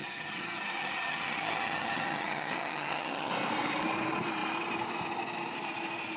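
Battery-powered toy ride-on ATV driving on asphalt: a steady whine from its electric motor and gearbox over the rumble of hard plastic wheels, growing louder around the middle.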